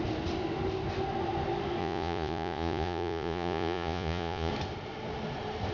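Electric commuter train pulling out of the station and rolling along the platform: a steady rumble of the cars, with a traction-motor whine that edges slowly up in pitch as it gathers speed, and a few light clacks of wheels over rail joints.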